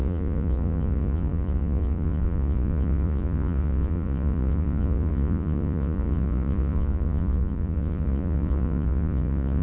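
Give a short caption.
Car on the move: a steady, loud engine and road rumble, with a few faint ticks above it.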